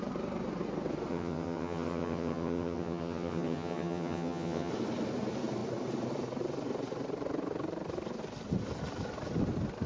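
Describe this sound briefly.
Helicopter running at close range as it descends to land, a steady, dense rotor and engine noise.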